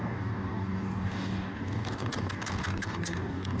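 Dry leaves crackling underfoot in an irregular string of sharp clicks from about halfway in, over a steady low hum.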